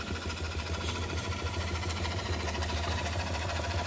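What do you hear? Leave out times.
Miniature live-steam traction engine running under way, its exhaust beating in a fast, steady chuff with steam hissing.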